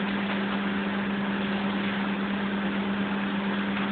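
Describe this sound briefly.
A steady low hum under a constant hiss, with a few faint ticks; no meowing.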